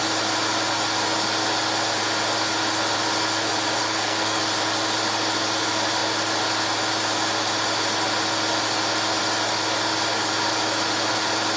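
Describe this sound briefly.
Steady whir of a running film projector's motor and fan, with a constant low hum and no change in level.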